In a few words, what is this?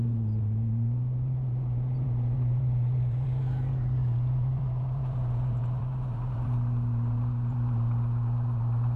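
truck engine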